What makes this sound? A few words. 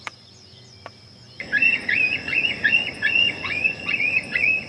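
coyote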